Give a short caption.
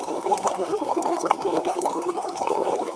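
Water boiling in a stainless steel pot: a steady bubbling.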